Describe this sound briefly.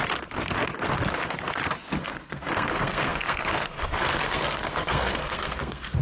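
Kayak sail's stiff fabric crackling and rustling close up as it is lowered and folded down against the hull by hand.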